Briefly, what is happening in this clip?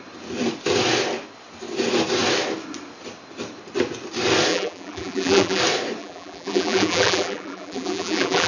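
Chef's knife slicing down through a halved onion onto a plastic cutting board, cutting it into small dice.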